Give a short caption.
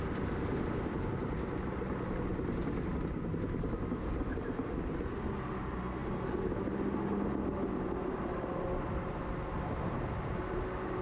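Cat D5K dozer's four-cylinder C4.4 diesel engine running steadily under load while pushing dirt with the blade.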